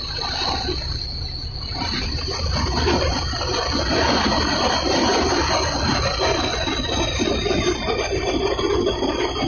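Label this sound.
boat in water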